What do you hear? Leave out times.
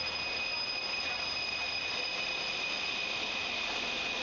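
Taipei Metro electric train pulling out of an underground station.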